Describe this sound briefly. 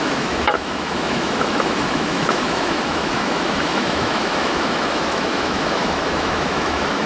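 Steady rushing background noise.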